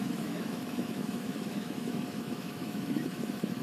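A small motor running steadily: an even, low hum with a faint steady whine above it.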